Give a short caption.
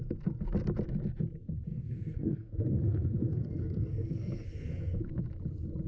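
Underwater sound through a dive camera's housing.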